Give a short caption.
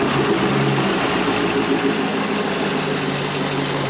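C6 Corvette V8 idling steadily just after starting, heard close up in the engine bay. Its harmonic balancer is wobbling but making no chirp.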